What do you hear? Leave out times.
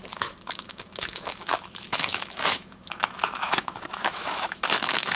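Crinkling and rustling as a Tomica die-cast toy car's packaging is opened by hand.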